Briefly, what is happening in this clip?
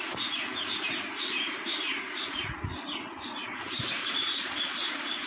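Small birds chirping in quick, repeated bursts over a steady background noise.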